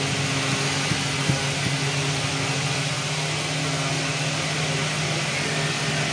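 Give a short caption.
A steady low hum.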